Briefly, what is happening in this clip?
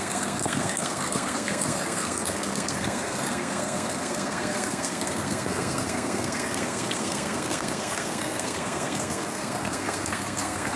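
Small decorative fountain spraying and trickling steadily into a shallow tray of water, with a few light clicks.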